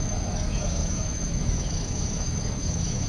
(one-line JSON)
{"title": "Ubud, Gianyar, Bali, Indonesia - Balinese Tree Frogs in the Rain", "date": "2010-01-07 06:00:00", "description": "early morning frogs in the rain, off the porch of a very quiet hotel on the outskirts on Jl Raya in the neighborhood of Ubud, Bali. recorded on Sony minidisc recorder MZ-NH1.", "latitude": "-8.52", "longitude": "115.26", "altitude": "184", "timezone": "Asia/Makassar"}